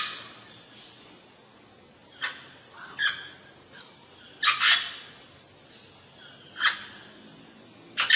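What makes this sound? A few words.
parrot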